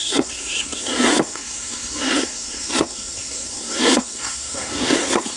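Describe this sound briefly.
Knife chopping on a wooden cutting board as galangal is sliced.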